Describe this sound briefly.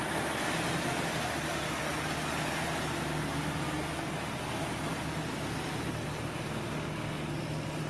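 Heavy diesel engine of a loaded semi-trailer dump truck running as the rig drives past.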